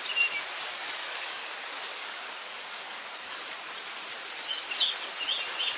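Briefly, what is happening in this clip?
Birds chirping in short bursts over a steady hiss, like a nature ambience track.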